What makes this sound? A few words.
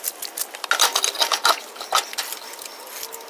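impact wrench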